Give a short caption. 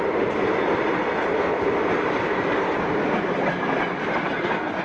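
BCNA covered freight wagons rolling past close by: a loud, steady rumble and clatter of steel wheels on the rails.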